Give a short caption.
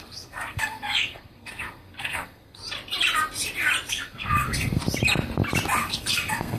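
Pet budgerigar chattering and warbling in a steady run of quick chirps and squawks.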